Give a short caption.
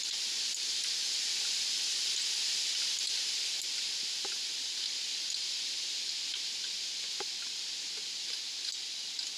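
A wrench clicking now and then on the exhaust header bolts as they are tightened down, over a steady high-pitched hiss.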